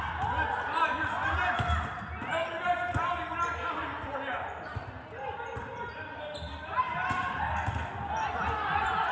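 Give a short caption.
Volleyballs being struck and bouncing on a hardwood gym floor, many sharp smacks scattered throughout, over the overlapping calls and chatter of players and people at the sidelines, all ringing in a large gym hall.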